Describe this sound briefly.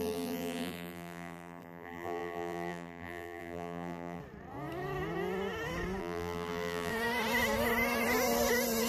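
Small two-stroke engine of a radio-controlled car revving. The throttle is blipped up and down several times.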